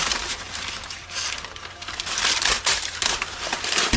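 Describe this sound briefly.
Crumpled kraft packing paper crinkling and rustling as it is pulled away from a steel swivel seat base.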